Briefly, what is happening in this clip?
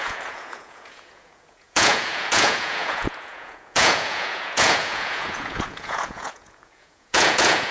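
Semi-automatic AR-style rifle firing a long string of shots, mostly in quick pairs and clusters of three or four.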